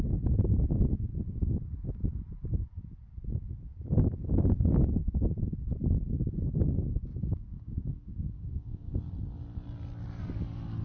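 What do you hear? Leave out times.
Wind buffeting the microphone in strong, irregular gusts.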